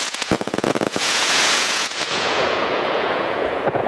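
Fireworks going off: a quick run of sharp crackling pops about half a second in, then a dense crackling hiss whose high end fades away.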